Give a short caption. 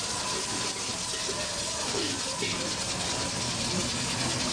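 Steady hiss of lit gas stove burners and steaming cooking pots in a busy kitchen, with faint voices in the background.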